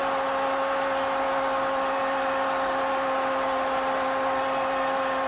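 A sports commentator's long, held goal cry: one unbroken 'goooool' on a steady pitch, carried over stadium crowd noise.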